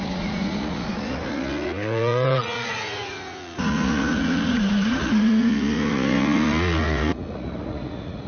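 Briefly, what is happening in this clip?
Kawasaki motorcycle engine revving, its pitch climbing and falling several times.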